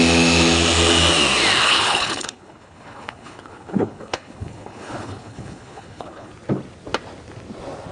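Electric dual-action orbital polisher with a foam compounding pad running steadily, then switched off about one and a half seconds in, its motor whine falling in pitch as it spins down and stops. After that there are only a few faint knocks and handling sounds.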